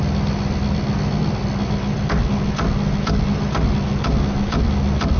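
Shapeoko 3 CNC's Z-axis stepper motor humming as it drives the bit down onto the touch probe with no Z-clip attached, so the probe never registers contact. From a little over two seconds in, the bit is jammed against the aluminium probe block and the stalled stepper knocks steadily, about twice a second.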